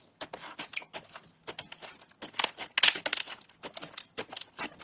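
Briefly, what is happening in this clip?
Slime being squeezed and pressed by hand, giving dense crisp clicking and crackling pops.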